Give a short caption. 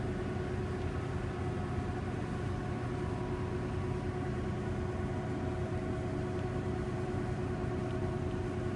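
Steady running noise inside a city bus.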